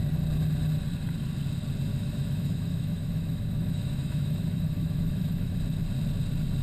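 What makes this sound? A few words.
car engine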